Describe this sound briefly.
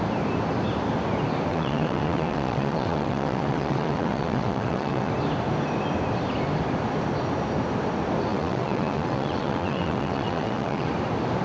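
Outdoor ambience: a steady low hum of background noise, with short high bird chirps repeated through it.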